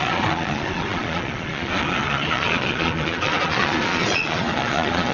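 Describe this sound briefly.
Loaded coal hopper wagons of a freight train rolling past: a steady rumble and rattle of steel wheels on the rails.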